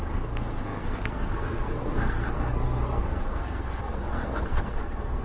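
Hero XPulse 200 4V motorcycle's single-cylinder engine running steadily while the bike is ridden.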